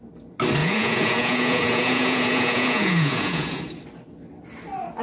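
Countertop blender run in a single pulse of about three seconds, chopping tomatillos, cilantro and serrano chili into salsa. The motor starts abruptly with a quick rise in pitch, runs steadily, then winds down as the button is released.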